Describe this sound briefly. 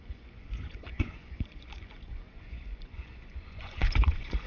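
Pond water sloshing and lapping against an action camera's waterproof housing at the surface, with a low steady rumble. A few sharp splashes or knocks on the housing stand out.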